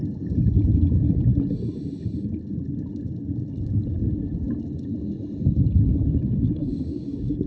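Scuba diver breathing through a regulator underwater: a bubbling rumble of exhaled air, then a short hiss of inhalation, twice.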